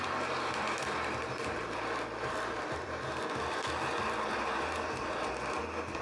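Handheld blowtorch flame hissing steadily while it blisters and chars the skin of an Anaheim chili, with a few sharp ticks, one louder about three and a half seconds in.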